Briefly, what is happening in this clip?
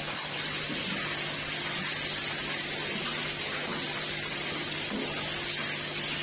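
Water at a rolling boil in a frying pan with instant noodles and mustard greens, a steady bubbling hiss.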